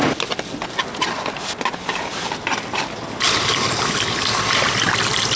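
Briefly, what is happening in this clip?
Clinks and taps of metal tongs and ladle on steel food trays.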